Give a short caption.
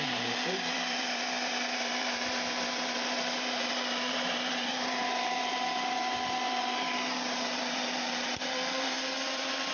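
Nikai blender's brushed motor running steadily at speed with a steady whine, on test after its worn carbon brushes were replaced: the motor now turns again.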